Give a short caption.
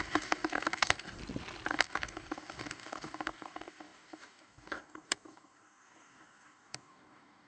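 Bicycle rolling over a gravel track, its tyres crunching on loose stones while the handlebar-mounted camera rattles.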